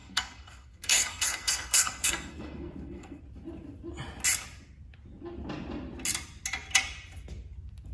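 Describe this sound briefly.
Ratchet wrench clicking in short runs with pauses as bolts on an engine's cylinder head are run down and tightened.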